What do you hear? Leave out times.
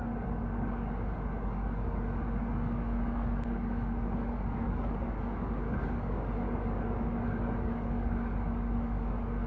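Cabin noise inside a moving electric airport-rail-link train: a steady rumble of wheels on track with a constant hum running underneath, and a few faint clicks.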